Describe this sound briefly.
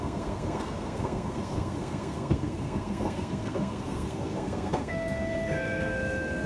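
Singapore MRT C651 train running steadily, heard from inside the carriage: a continuous rumble of wheels on track with a faint steady whine.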